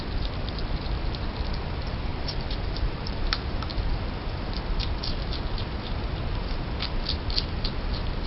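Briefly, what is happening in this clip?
A European hedgehog chewing and crunching dry food from a dish: irregular crisp clicks coming in short runs, over a steady background hiss.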